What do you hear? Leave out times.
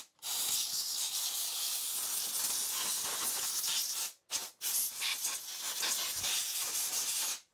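Compressed-air blow gun hissing in long blasts, blowing dirt off the area around a hedge trimmer's carburettor.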